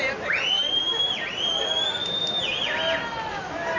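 Spectators whistling loudly to cheer on racing swimmers. A long, piercing, high whistle sweeps up, breaks off briefly about one and a half seconds in and carries on until past two seconds, followed by a few shorter whistles. Crowd shouting and chatter run underneath.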